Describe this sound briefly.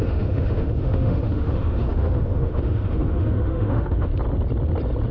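Steady riding noise picked up by a camera mounted on a mountain bike racing on the beach: wind buffeting the microphone and the bike rolling along, a continuous low rumble.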